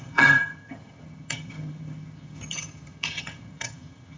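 Small metal parts clinking as the tin-can muffler pieces and a bolt are handled at a chainsaw engine: one sharp clink with a short ring about half a second in, then a few lighter clicks and taps.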